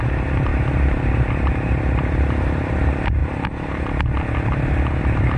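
Motorcycle engine running steadily while being ridden, with a few brief dips in the sound between about two and a half and three and a half seconds in.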